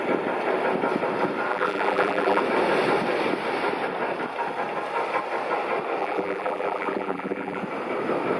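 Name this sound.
ferry engine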